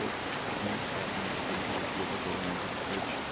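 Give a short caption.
Steady rush of a mountain stream running over rocks and gravel.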